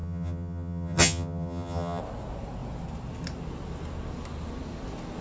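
A single sharp metal click about a second in, then two faint ticks, over a steady low hum, as a hand tool is handled at an industrial sewing machine's needle area.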